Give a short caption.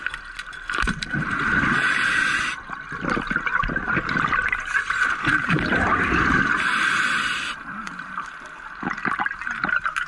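Underwater sound heard through a diver's camera.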